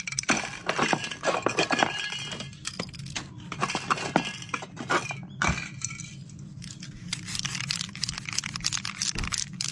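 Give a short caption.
Crumpled paper crackling and crinkling as it is handled and pressed onto a wet spray-painted canvas to texture it. It comes in irregular spells of sharp crackles with short pauses, over a steady low hum.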